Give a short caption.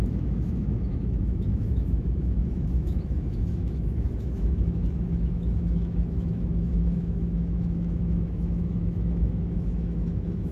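Cabin noise inside an Airbus A319 rolling on the ground after landing: a loud, steady low rumble of engines and wheels.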